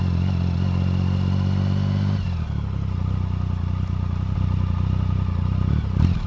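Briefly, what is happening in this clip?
Triumph Speed Triple's three-cylinder engine running at low road speed.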